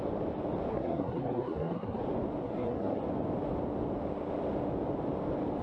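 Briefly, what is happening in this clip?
Airflow rushing over the onboard camera's microphone as the Bixler 3 RC plane cruises, with the steady hum of its electric motor and propeller (a Turnigy 3542 brushless motor on a 10x7 prop) under the noise.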